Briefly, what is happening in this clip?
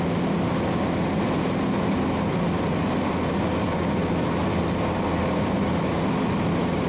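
Cessna 150's four-cylinder Continental O-200 engine and propeller droning steadily, heard from inside the cockpit in flight.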